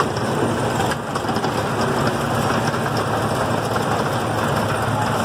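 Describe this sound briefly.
Chance C.P. Huntington miniature train running along its track, heard from aboard a passenger car: a steady engine drone with the even rumble of the moving cars.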